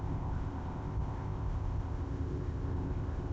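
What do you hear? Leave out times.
Toyota Camry cruising at highway speed, heard from inside the cabin: a steady low rumble of engine and tyre noise.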